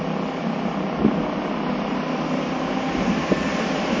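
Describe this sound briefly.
Nagasaki Electric Tramway streetcar approaching on street-running track, its running noise of motor and wheels on rail growing steadily louder, with a few sharp clacks.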